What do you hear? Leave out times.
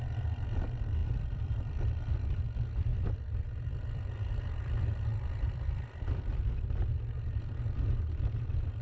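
Steady low rumble of riding a gravel bike along a rough village lane: wind on the bike-mounted camera's microphone and the tyres rolling over cobbles and dirt, with a few short jolts.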